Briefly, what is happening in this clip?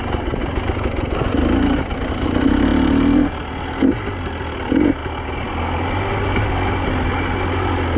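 2023 KTM 300 EXC two-stroke single-cylinder dirt bike engine under way, opening and closing the throttle in repeated short bursts.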